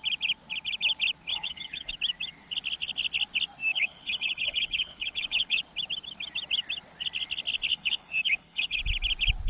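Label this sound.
baby bird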